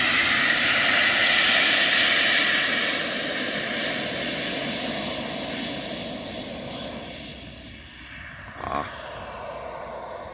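Radio-controlled Pichler L-39 Albatros model jet taking off: a loud rushing whine with a steady high tone, which fades steadily over several seconds as the model climbs away.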